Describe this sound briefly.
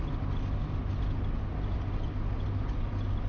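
A car driving, with a steady low engine and road rumble.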